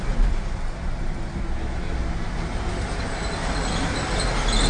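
Steady engine and road rumble heard inside a moving trolley-style transit bus, with a faint high tone near the end.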